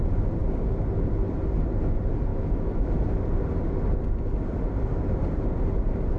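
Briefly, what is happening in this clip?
Steady road noise of a Jeep Cherokee XJ at freeway speed on Cooper Discover A/T3 all-terrain tires with about 10,000 miles on them: the tires humming on the pavement, mixed with wind rushing in through a leak in the left door.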